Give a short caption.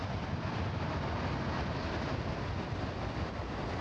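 Boeing 737 jet engines running up to takeoff thrust, a loud steady roar of jet blast.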